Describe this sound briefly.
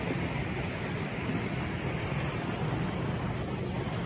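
Steady rush of turbulent water pouring through a dam spillway outflow.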